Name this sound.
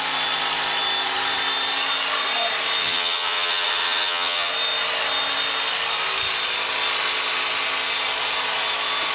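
shearing clippers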